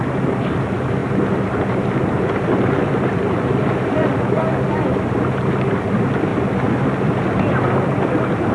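Motorboat engine idling with a steady low hum, wind noise on the microphone over it, and a single sharp knock near the end.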